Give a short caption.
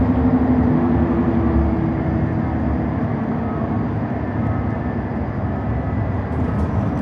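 City bus in motion, heard from inside: a steady rumble of engine and road noise.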